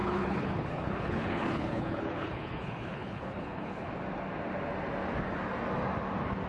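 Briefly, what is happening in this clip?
Airbus A330-300 with Rolls-Royce Trent 700 engines at takeoff thrust: the jet rolls down the runway, lifts off and climbs away. The engine noise is steady and continuous.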